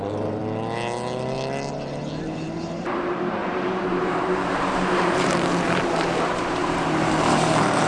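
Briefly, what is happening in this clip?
Race car engines, first-generation Mazda MX-5 club racers among them, rev up and down through gear changes as the cars pass, several at once at times. Tyre squeal comes in as cars slide through corners.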